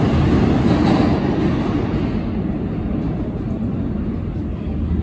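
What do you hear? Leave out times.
Subway train rumbling on the rails and fading steadily as it pulls away, its higher noise dying out first.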